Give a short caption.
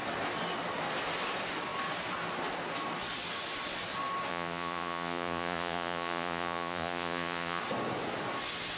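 Thermoforming line running.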